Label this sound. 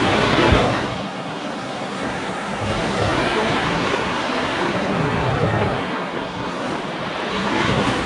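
ocean waves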